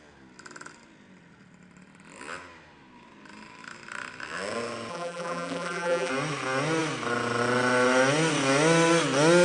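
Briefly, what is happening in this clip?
Two-stroke scooter engine revving hard, its pitch rising and falling over and over through acceleration and gear-less throttle blips as it rides away.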